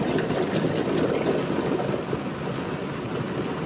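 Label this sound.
rain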